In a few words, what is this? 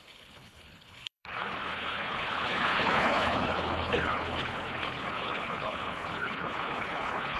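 car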